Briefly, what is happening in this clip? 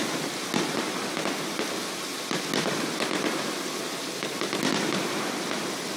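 Aerial fireworks shells bursting in an irregular series of sharp bangs, often several in quick succession. Each bang echoes back off the surrounding valley.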